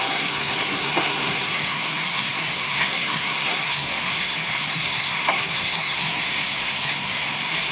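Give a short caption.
Horizontal band sawmill running: a steady hiss from the band blade over a low, even hum from the drive, with a few faint ticks scattered through.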